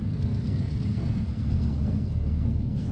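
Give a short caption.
Low engine and road rumble heard inside a moving minibus.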